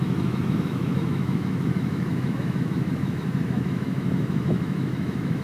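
Wiesmann GT MF4-S's V8 engine idling with a steady low rumble from its exhausts.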